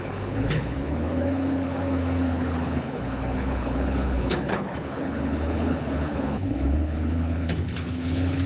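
Wheel loader's diesel engine running, its speed rising and falling as the bucket spreads straw bedding, with a few sharp clanks.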